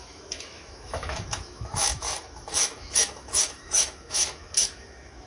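Ratchet wrench on a long socket extension clicking as it is swung back and forth, winding in a bolt on a car engine's top end. A few soft ticks give way, about two seconds in, to a steady run of sharp clicks, about two or three a second.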